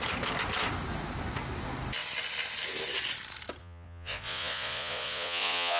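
Cordless electric ratchet whirring in runs, with a short pause between them, as it drives down the rocker (valve) cover bolts on a BMW N57 diesel engine. Clicks and handling noise come first.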